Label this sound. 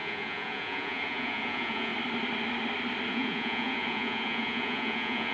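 background noise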